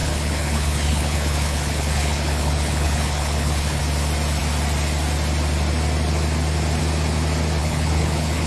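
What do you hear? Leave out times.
Large band sawmill running steadily as it saws a trembesi (rain tree) log into a slab: a loud, even mechanical drone with a deep hum that holds unchanged throughout.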